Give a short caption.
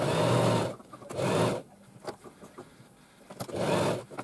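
Household electric sewing machine zigzag-stitching stretch fabric to mesh.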